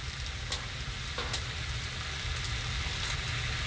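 Wood fire crackling in a woodstove, with sharp pops about once a second over a steady low rumble.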